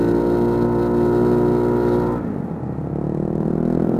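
Bored-up Yamaha NMAX scooter's single-cylinder engine running under throttle, then easing off a little over two seconds in, its pitch falling, before picking up and rising again near the end.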